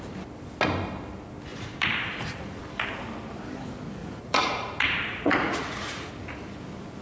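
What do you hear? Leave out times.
Snooker balls clicking as shots are played: the cue striking the cue ball and balls knocking into each other.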